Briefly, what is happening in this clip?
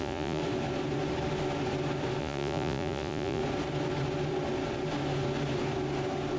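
Cremation furnace's burner and blower running steadily: an even rush of flame and air with a constant low hum.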